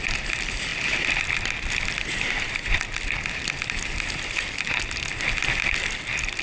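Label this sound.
skis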